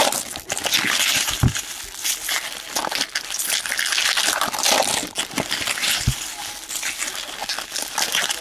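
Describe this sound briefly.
Foil trading-card pack wrappers being torn open and crumpled by hand, in irregular bursts of crinkling, with a few short knocks.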